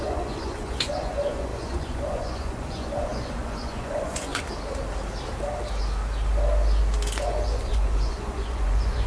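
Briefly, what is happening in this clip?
Doves cooing over and over.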